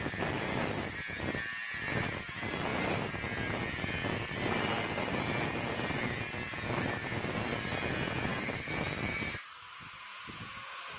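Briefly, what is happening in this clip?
Angle grinder with a cutting disc cutting into an aluminium screen-door frame to open the slot for the lock.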